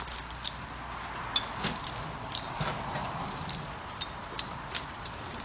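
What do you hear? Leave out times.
Irregular sharp clicks and clinks of a climber's metal rope hardware as he works his way up a palm trunk, over a steady low background hum.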